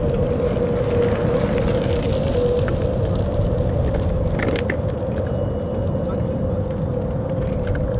the wind sings in the metal fence, people passing by
(SD702, Audio Technica BP4025)